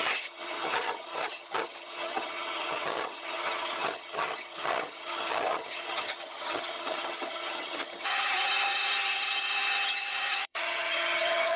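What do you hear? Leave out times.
Mini excavator's hydraulic breaker hammering and breaking out masonry walls, dense irregular knocks and crumbling debris over the machine's steady running.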